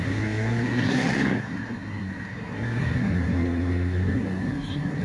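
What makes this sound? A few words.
road traffic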